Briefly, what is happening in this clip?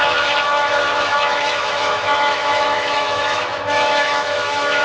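Kansas City Southern diesel locomotive air horn sounding several long blasts, each broken off briefly.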